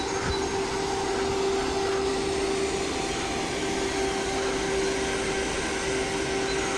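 A steady machine hum holding one constant pitch over an even rushing noise.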